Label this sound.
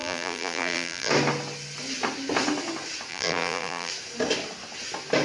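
spatula and pan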